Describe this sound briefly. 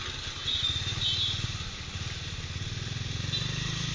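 Bajaj Pulsar 200 DTSI's single-cylinder engine running under the rider while riding in slow city traffic.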